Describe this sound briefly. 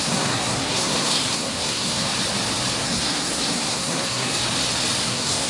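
Bell 429 helicopter's four-bladed main rotor and twin turbine engines running close by, loud and steady.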